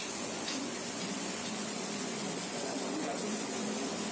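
Steady hiss in the background, with a faint voice murmuring a prayer underneath, most noticeable about halfway through.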